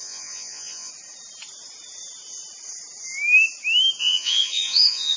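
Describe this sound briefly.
White-rumped shama singing in separate bursts of loud, varied whistled phrases and rapid trills, with pauses between them, over a steady high-pitched hiss.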